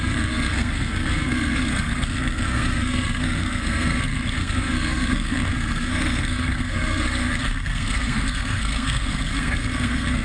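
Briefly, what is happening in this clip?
Rigid inflatable powerboat running at speed through choppy water: a steady, loud engine drone mixed with rushing wind and water noise.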